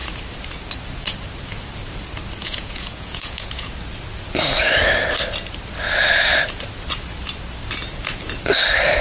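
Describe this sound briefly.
Plastic puzzle cube being turned by hand, its layers giving scattered faint clicks.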